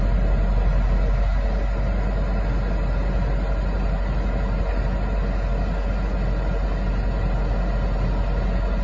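Steady low rumble inside a vehicle's cab, with the engine running and the vehicle at or near a standstill.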